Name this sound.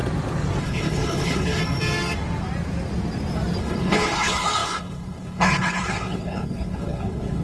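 traffic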